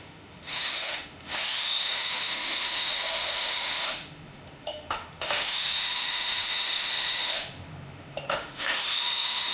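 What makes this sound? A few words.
cordless drill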